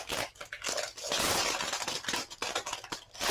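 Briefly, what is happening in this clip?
Plastic shrink-wrap being pulled and torn off an eyeshadow palette: a run of sharp crinkles and crackles.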